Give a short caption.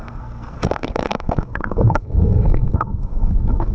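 Swimming-pool water splashing and gurgling over a submerged microphone, with many sharp knocks and bubbling.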